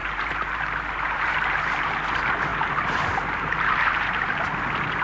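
A steady rushing noise with a faint low hum underneath.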